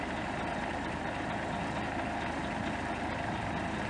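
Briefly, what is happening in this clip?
1989 Mack DM690S truck's Mack EM6 11-litre inline-six turbo diesel running steadily.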